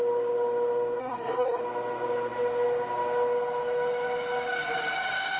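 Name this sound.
race car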